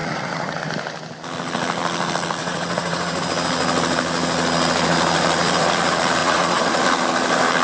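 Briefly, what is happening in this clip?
Bell 206 JetRanger helicopter's turbine and rotor running as it hovers and flies low.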